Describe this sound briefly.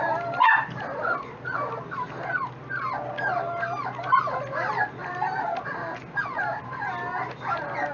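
Miniature dachshund puppies whining and squeaking almost without pause as they feed together.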